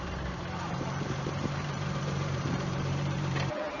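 A car engine idling steadily under outdoor noise, cut off abruptly near the end.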